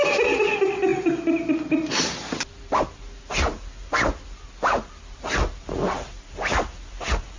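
A drawn-out squeal falling in pitch for about two seconds. It is followed by a regular series of short scratchy swishes, about one and a half a second, from a cat's paws stepping on a wooden floor.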